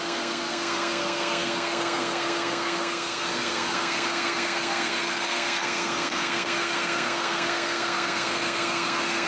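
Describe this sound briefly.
Shop vacuum running steadily, with a constant hum, as its hose nozzle sucks cast iron chips and dust off a milling machine table and vise.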